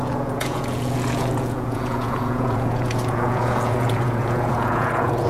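Steady low engine drone that grows slightly louder toward the end, with a few light clicks and knocks of handling.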